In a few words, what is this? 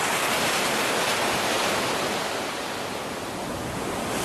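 ocean surf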